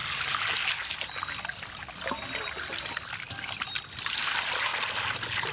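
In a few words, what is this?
water splashing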